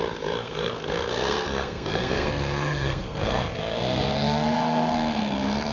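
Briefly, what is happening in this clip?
Engine and propeller of a 35% scale Aeroworks Extra 260 radio-control aerobatic plane in flight, its pitch rising and falling again and again with throttle and passes.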